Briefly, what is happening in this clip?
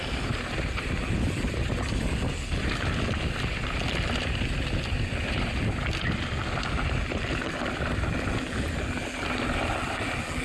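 Mountain bike riding over rough moorland trail: a steady rumble with scattered knocks and rattles from the bike, and wind buffeting the microphone.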